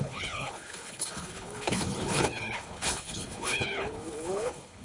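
Spotted hyena calling: a series of about four high calls, each rising and then falling in pitch, some drawn out. A few sharp clicks and knocks come in between.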